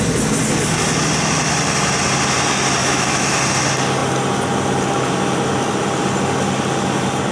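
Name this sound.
aircraft engine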